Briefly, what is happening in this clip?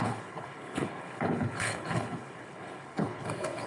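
Cordless 12 V drill/driver whirring briefly as it drives screws that fix woofers to a speaker box's front panel, with scattered clicks and knocks of the screws and handling.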